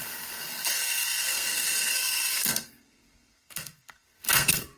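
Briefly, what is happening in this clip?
The transport mechanism of a 1983 Pioneer KP-005 car cassette deck being worked: sharp clicks and clunks, about fifteen of them, spread irregularly through the stretch.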